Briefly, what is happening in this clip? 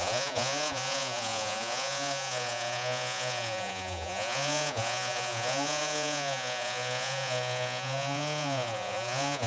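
Stihl MS290 two-stroke chainsaw cutting through a fir log, its engine pitch rising and falling over and over as it works through the wood.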